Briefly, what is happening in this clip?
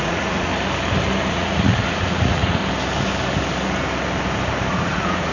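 Electric fan running steadily, a constant whooshing hiss with a low hum under it.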